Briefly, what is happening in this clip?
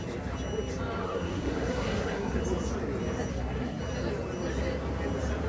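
Bus engine and road rumble heard from inside the passenger cabin while driving, steady throughout, with indistinct passenger voices in the background.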